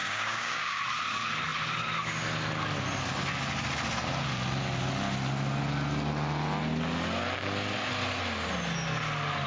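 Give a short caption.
Nissan 240SX drift cars' SR20 four-cylinder engines revving up and down over and over, with long stretches of tyre squeal as the cars slide sideways.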